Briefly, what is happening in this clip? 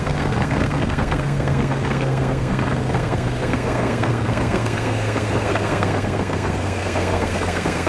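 Car engine and tyre noise heard from inside the cabin through a dashcam's built-in microphone while driving.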